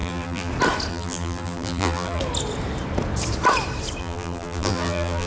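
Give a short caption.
A long tennis rally on a hard court.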